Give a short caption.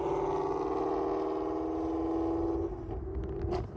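Ford Mustang GT's 5.0 V8 with long-tube headers and a Corsa Xtreme cat-back, straight-piped, accelerating hard in several pulls, its exhaust note rising in pitch through each with short drops between.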